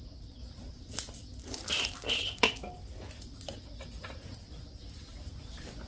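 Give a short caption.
Wood fire crackling under an iron wok, with a metal ladle scraping and clinking in the wok as it brings in a lump of fat.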